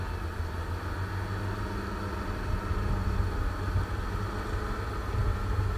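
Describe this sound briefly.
UAZ-469 off-road vehicle's engine running steadily at low revs while the vehicle is winched slowly up a snowy slope.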